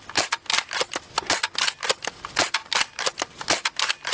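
A fast, irregular run of sharp, shot-like cracks, about five a second.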